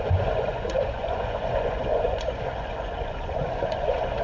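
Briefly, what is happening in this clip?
Pool water heard underwater.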